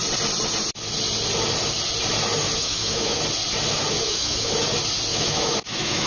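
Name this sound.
belt grinder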